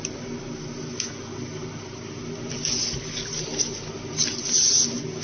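Handling noise: two sharp clicks as the night-vision monocular is handled and set down, then the paper user manual rustling and sliding on the desk in two spells.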